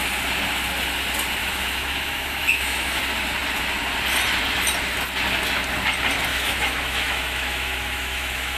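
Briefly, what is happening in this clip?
Hitachi Zaxis 110 excavator's diesel engine running with a steady low drone.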